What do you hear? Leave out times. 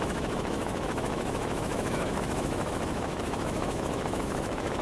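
Helicopter in steady cruising flight heard from on board: a constant, unchanging drone of rotor and engine noise.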